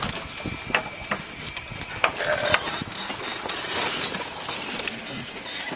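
Scattered knocks, clicks and rustles of people handling a floatplane's cabin, door and wing strut at a dock, with the engine stopped.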